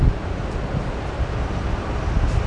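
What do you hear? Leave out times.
Wind buffeting the microphone in irregular low gusts, over the steady sound of street traffic, a bus and cars driving past below.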